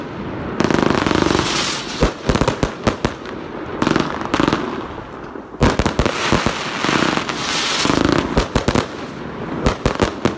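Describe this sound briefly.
Aerial fireworks bursting in rapid succession: many sharp reports arriving in quick volleys, one after another.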